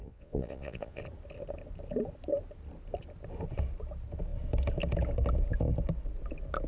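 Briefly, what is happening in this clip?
Water sloshing and splashing heard through a submerged camera, muffled and rumbling, with irregular knocks.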